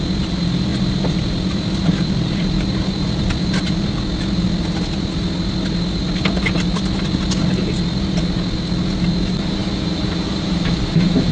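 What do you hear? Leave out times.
Steady low mechanical hum with a thin high whine over it.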